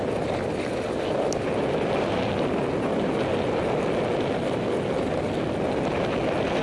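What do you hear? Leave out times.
Road and traffic noise picked up by a helmet-mounted camera.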